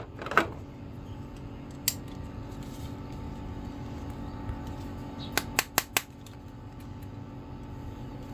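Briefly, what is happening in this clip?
Clear plastic packaging and plastic action figures being handled.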